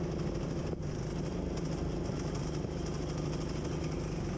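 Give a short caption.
Go-kart engine running steadily as the kart laps the track, heard from a camera mounted on the kart.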